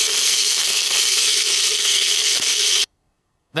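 Electric kitchen mixer grinder running with its small dry-grinding jar, milling dry fenugreek seeds to powder. It makes a steady whir that stops abruptly about three seconds in.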